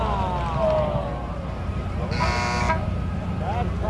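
A field horn sounds one short blast of about half a second, roughly two seconds in, over shouting voices.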